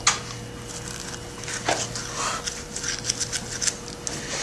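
Manual toothbrush scrubbing the back teeth, a quick irregular scratchy brushing. A faint steady hum lies underneath.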